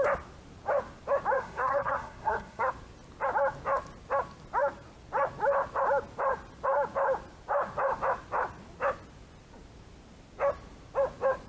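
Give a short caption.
Hunting dogs barking in quick runs of short barks.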